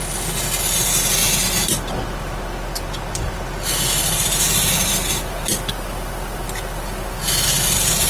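Craft knife blade drawn along a steel rule through 2 mm card in three passes: each a scraping hiss about two seconds long that ends in a sharp click.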